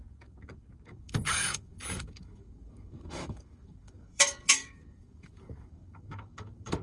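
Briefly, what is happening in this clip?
Irregular clinks, knocks and metallic rattles of hand tools and screws on the sheet-metal casing of an Actron Air indoor unit as its top panel is unscrewed and taken off.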